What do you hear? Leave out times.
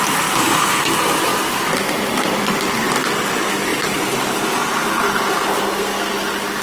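TT-scale model BR 58 steam locomotive, newly arrived and being run in, running laps on the layout: a steady electric motor and wheel whir with light clicks from the track.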